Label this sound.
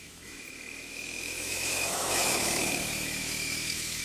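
ATV engine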